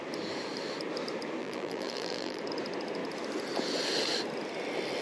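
River water rushing steadily, with a short louder surge about four seconds in. Faint rapid clicking comes and goes on top of it.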